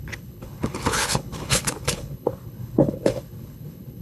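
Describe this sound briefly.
Hands handling a manga volume and a thin paper card standee.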